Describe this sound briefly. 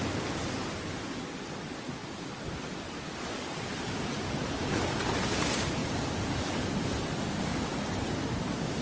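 Ocean surf breaking against a rocky shore: a continuous rushing wash that swells louder several times as waves come in.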